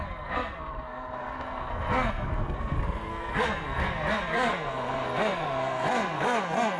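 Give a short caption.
Kyosho Inferno Neo 1/8 nitro buggy's two-stroke glow engine running during break-in, close by, its pitch wavering up and down.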